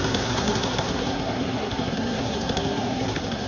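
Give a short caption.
Small 49cc scooter engine idling steadily, an even low running note with no revving.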